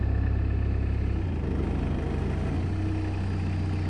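Homemade tractor's engine running steadily at idle, powering a hydraulic log splitter; its low note shifts slightly about one and a half seconds in.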